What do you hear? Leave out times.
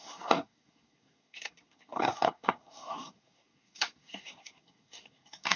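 A 15 cm sheet of origami paper being handled and folded: a string of short, irregular rustles and crinkles as it is opened out, flattened and creased.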